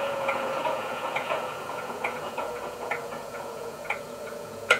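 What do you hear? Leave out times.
Hornby Class 31 model's Legomanbiffo DCC diesel sound, played through its small EM1 speaker: the engine winding down, its whine slowly falling in pitch as the running noise fades away, with irregular ticks scattered through it.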